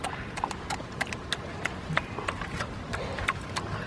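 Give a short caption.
Close-up mouth sounds of someone chewing roast chicken.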